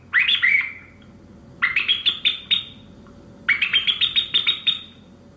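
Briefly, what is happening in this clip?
Small tin blackbird call being played to imitate a common blackbird.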